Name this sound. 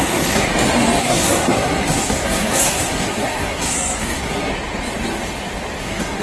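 passenger train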